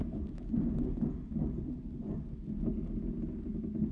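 Inside a carriage of an ED4M electric multiple unit moving slowly: a steady low rumble from the running gear, with a few faint clicks.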